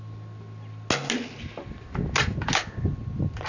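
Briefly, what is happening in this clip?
A single shot from a .22 bolt-action rifle firing an Aguila Super Colibri round, a primer-only load with no powder.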